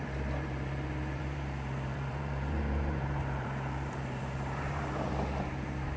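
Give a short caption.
Diesel engine of a 2013 Volvo ECR88 Plus compact excavator running steadily while the boom, arm and bucket are worked and the upper structure swings. The engine note shifts several times as the hydraulic load changes, with a few short clicks and knocks.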